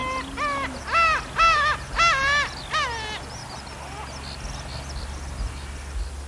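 Gulls calling: a run of about six loud, nasal mewing calls, the first one long and the rest short, each sliding up then down in pitch, stopping about three seconds in. Faint high chirps of small birds follow.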